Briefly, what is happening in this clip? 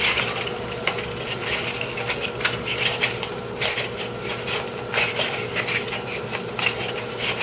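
Scattered small clicks, taps and rubbing of 3D-printed plastic puzzle pieces being handled and pressed into a partly built Dino 3x3x3 cube.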